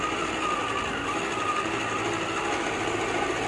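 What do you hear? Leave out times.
Small electric motor and gears of a battery-powered toy pottery wheel whirring steadily as it spins a lump of wet clay. Its batteries are running low, so the wheel turns slowly.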